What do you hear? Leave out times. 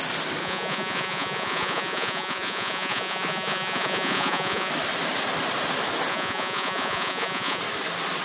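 Lionel model trains running on the layout's track, a steady, unbroken whirring rumble of motors and wheels on rail.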